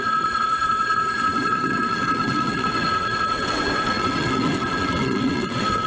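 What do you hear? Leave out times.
ES2G "Lastochka" electric train passing close, its electrical equipment giving a steady whine of several high tones over the rumble of its wheels on the rails.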